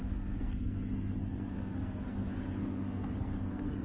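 A motor engine running steadily, a low even hum that holds without change.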